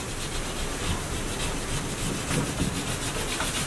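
Wax crayon rubbing on paper in faint, repeated short strokes as an area is coloured in.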